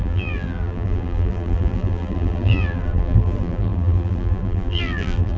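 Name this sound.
kitten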